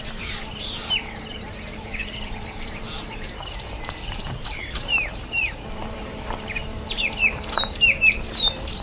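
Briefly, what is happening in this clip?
Bush ambience at dusk: birds calling over and over with short, falling whistled notes, above a steady high insect drone. A faint low hum comes and goes.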